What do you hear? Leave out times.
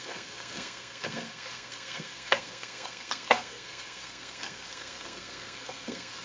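Kale, mushrooms and onions sautéing in butter in a nonstick skillet: a steady sizzle.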